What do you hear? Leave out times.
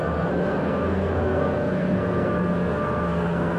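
Heavy vehicle engine running loudly in an underground mine tunnel, with its reversing alarm beeping repeatedly at an even pace throughout.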